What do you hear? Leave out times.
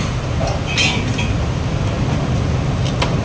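A few light metallic clicks and clinks as parts are handled on an automatic transmission's exposed valve body, over a steady low rumble.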